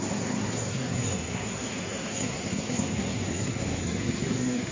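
Motorcycle engine idling steadily, over a constant rush of water from the dam's open spillway.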